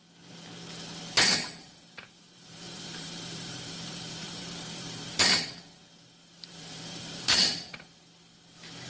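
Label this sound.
hammer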